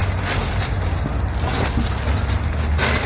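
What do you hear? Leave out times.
Tissue paper rustling and crinkling in short bursts as sneakers are lifted out of their wrapping in a cardboard shoebox, over a steady low rumble.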